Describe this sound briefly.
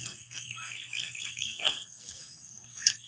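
Outdoor field ambience.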